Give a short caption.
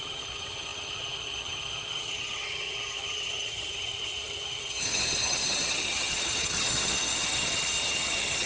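Boda brushless twin-blade wall chaser running free with a steady high whine.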